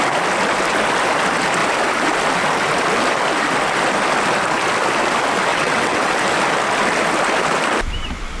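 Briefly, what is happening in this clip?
Steady rush of a small mountain creek tumbling over rocks and a small waterfall.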